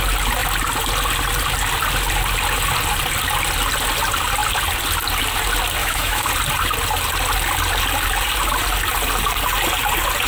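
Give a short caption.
Water falling from a spout and trickling steadily into a small planted pond.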